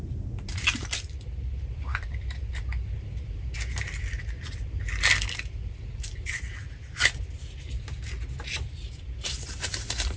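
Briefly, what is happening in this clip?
Paper wrapping from a Kinder Surprise toy rustling, crinkling and tearing in the hands.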